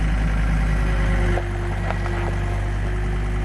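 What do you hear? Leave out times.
John Deere 325 skid steer's diesel engine running steadily as it works a hydraulic bale slicer, its sound changing abruptly several times.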